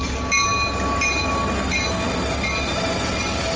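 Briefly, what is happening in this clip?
Rocky Mountaineer diesel locomotives passing at close range with a deep, steady engine rumble.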